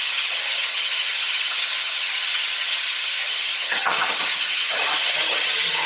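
Food sizzling steadily in a frying pan on a gas hob, with a single knock about four seconds in.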